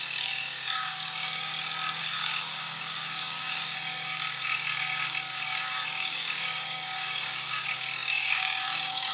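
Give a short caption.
Scroll saw cutting through a wooden board: a steady sawing noise with a high steady tone.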